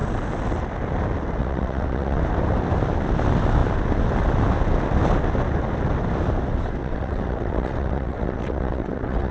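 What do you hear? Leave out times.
Large RC model airplane heard from its own onboard camera: the engine running at low throttle under a steady rumble of air on the microphone while the plane sits or rolls on the dirt strip.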